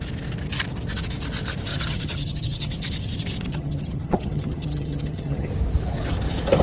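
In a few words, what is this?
sandpaper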